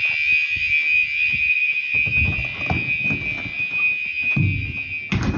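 Fire alarms sounding a steady high-pitched tone, with footsteps and handling thumps beneath it. A sharp knock comes about five seconds in, after which the alarm sound drops away.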